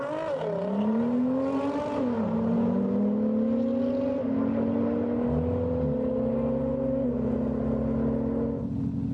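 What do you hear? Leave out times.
Two standing-start drag runs, each with a Porsche 911 GT2's twin-turbo flat-six on a QuickSilver exhaust and a rival car accelerating hard side by side. The revs climb and drop back at each upshift, about four shifts per run. The first run is against a Nissan GT-R.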